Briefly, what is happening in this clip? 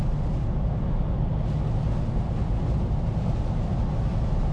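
Scania P410 truck driving at a steady pace, heard from inside the cab: a steady low drone of engine and road noise.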